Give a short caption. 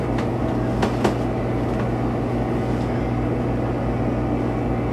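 A steady low mechanical hum, as of a running room appliance.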